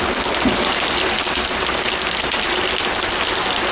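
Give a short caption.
Heavy rain pouring onto a street, a dense steady hiss full of fine drop patter.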